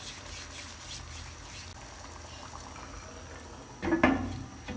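Chickpea curry simmering faintly in a nonstick pan, then about four seconds in a glass pot lid with a metal rim is set down on the pan with a brief clatter.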